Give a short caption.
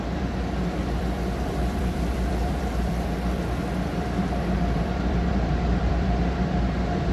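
Car wash tunnel air-dryer blowers running, heard from inside the car: a steady loud rushing noise with a faint whine, growing louder as the car moves toward them.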